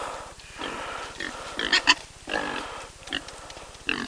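Pig grunting faintly, a few short grunts in the second half.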